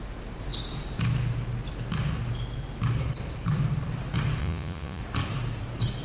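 A basketball dribbled on a hardwood gym floor, about seven faint, uneven bounces that echo in the big hall, with short high sneaker squeaks between them.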